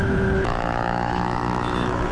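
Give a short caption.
Big motorcycle engine pulling away and accelerating hard up through the gears. It rises in pitch, drops back at each shift, and climbs again several times.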